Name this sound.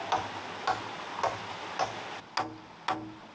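hammer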